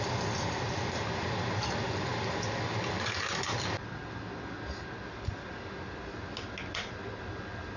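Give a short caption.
Oil hissing in a hot nonstick frying pan.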